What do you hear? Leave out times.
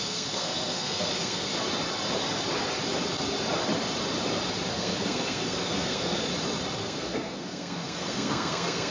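Steam tank locomotives hissing steadily at close range.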